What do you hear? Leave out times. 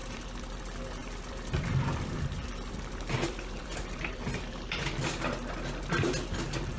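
A plastic ladle stirring thick, simmering chili in a pot.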